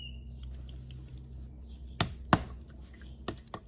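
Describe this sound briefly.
Sharp plastic taps as the upturned acid-bottle pack is tapped down onto the cells of a new AGM motorcycle battery to break the foil seals and drain the electrolyte.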